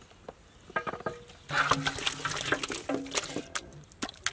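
A pot-load of raw chicken drumsticks sliding and tumbling out of a steel pot into a tub: a wet, slithering rush full of clicks that starts just under two seconds in and lasts about two seconds, followed by a few sharp knocks.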